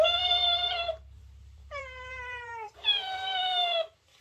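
Three long, drawn-out cat meows, the second sliding down in pitch. A low motor hum from the swaying dancing-cactus toy lies under the first two.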